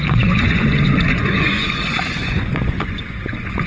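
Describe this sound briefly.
A commercial diver breathing underwater on his gear.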